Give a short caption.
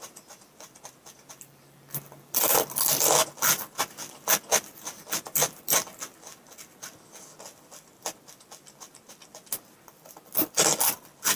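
Close-up eating of golgappa (pani puri).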